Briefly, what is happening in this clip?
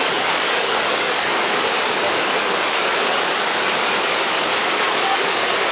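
Chagrin River waterfall, a wide curtain of water pouring over a rock ledge: a steady, unbroken rush of falling water.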